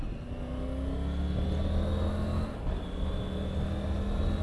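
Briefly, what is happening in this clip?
Triumph Tiger 850 Sport's 888cc three-cylinder engine pulling hard under acceleration, rising in pitch.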